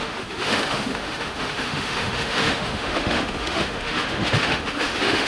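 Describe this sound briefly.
Black shredded-wood mulch pouring out of its plastic bag onto a garden bed: a steady hiss of many small pieces landing.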